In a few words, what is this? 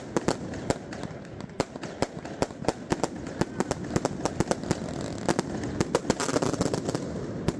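fireworks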